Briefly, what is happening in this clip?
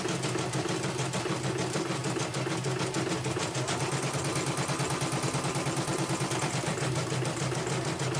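Computerized home embroidery machine (Elyana) running on its own, stitching out a test design after a repair.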